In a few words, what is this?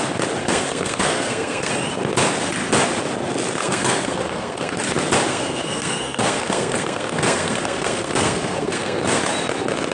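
fireworks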